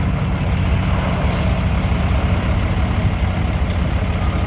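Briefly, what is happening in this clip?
2005 Freightliner Columbia truck tractor's diesel engine running with a steady low drone as the truck is driven around.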